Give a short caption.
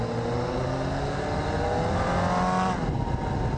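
Motorcycle engine accelerating hard through the gears.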